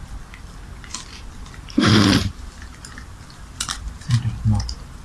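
Australian Kelpie licking and chewing food from a small cup held in a hand: scattered mouth clicks and smacks, with one louder, longer burst of noise a little over one and a half seconds in.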